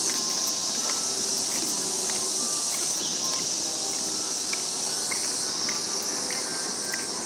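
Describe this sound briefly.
A steady, high-pitched insect drone from the trees runs unbroken. Faint voices and a few sharp clicks sit over it.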